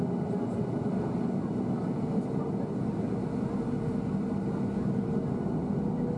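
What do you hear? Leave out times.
Cabin noise over the wing of a Boeing 737-800 taxiing onto the runway: its CFM56-7B engines run with a steady low hum.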